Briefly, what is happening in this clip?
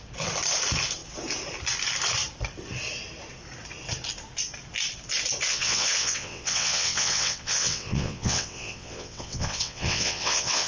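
Hands pressing and patting soft dough along the edges of a parchment-lined baking tray.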